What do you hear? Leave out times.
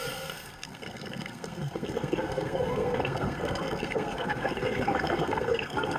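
Scuba diver breathing through a regulator.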